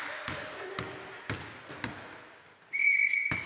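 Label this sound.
volleyball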